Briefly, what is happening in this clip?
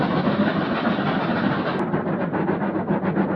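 Steam train on the move, sounding as a dense, loud noise with fast, even beating: NSWGR 35 class steam locomotives working a double-headed train.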